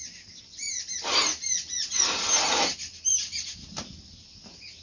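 Small birds chirping over and over in short, quick calls. Over them come two brief bursts of cloth rubbing as soil is wiped off the potted plants and their wooden stand, about one and two seconds in; the second is longer and the loudest sound.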